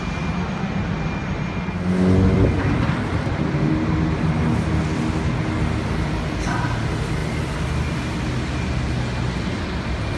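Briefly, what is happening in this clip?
City street traffic noise.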